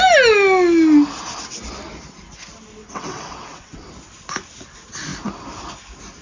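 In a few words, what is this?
voice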